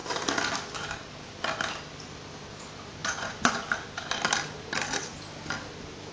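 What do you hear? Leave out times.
Light plastic drinking straw clattering and skittering on wooden floorboards as a cat bats at it with its paws, in a few bursts of quick light taps.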